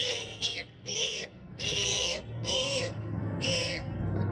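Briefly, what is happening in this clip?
Warthog squealing in distress while seized by lions.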